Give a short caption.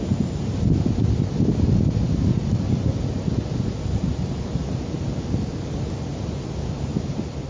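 Wind on the camera microphone.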